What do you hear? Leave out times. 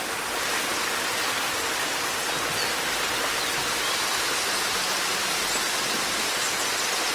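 Eggs and bacon sizzling in a cast-iron skillet over a wood fire.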